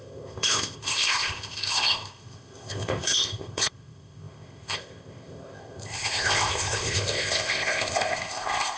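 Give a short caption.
Ice cubes dropped into a glass jug, a run of sharp clinks.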